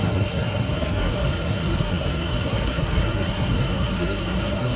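Helicopter in flight: a steady drone of engine and rotor with a few steady whining tones, one of them coming in about a second in.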